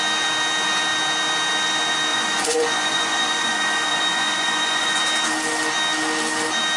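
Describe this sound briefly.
Electric arc welding on a steel truck bumper.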